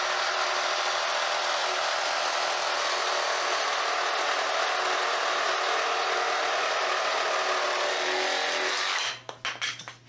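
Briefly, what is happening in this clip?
Hercules 20V brushless cordless reciprocating saw with a 9-inch wood blade cutting through a stack of pressure-treated lumber (a 2x4 on a 4x4) under heavy pressure, the motor running at a steady pitch throughout the cut.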